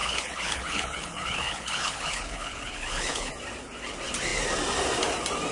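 Small electric motor of a 1/32 scale hardtop Jaguar slot car whining as it laps the track, its pitch rising and falling with the throttle. The car rattles and clicks over the plastic track as it goes.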